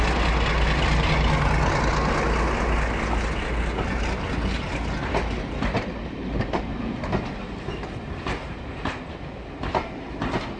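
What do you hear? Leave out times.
Class 52 Western diesel-hydraulic locomotive hauling a train approaches and passes.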